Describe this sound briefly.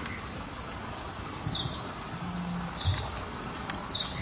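Steady high-pitched insect drone, like cicadas or crickets.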